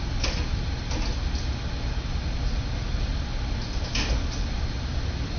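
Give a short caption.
Dishes and utensils being handled on a kitchen counter.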